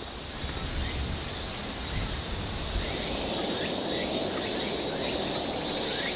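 Outdoor ambience: a steady high insect drone that grows stronger about halfway through, with a few short bird chirps and a low rumble.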